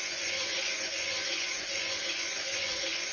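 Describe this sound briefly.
Erlbacher Gearhart Speedster circular sock knitting machine being hand-cranked continuously, knitting round after round in plain tubular knit. Its needles and cam make a steady, even clatter of clicks.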